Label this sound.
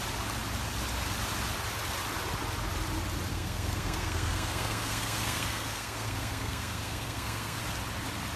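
wind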